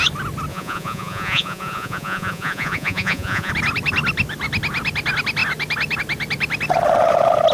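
Red phalaropes calling: a long, rapid chatter of short, high, repeated notes that climbs gradually in pitch. About a second before the end a lower steady hum comes in.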